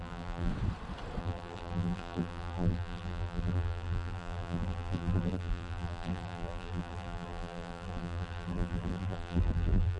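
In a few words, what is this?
wind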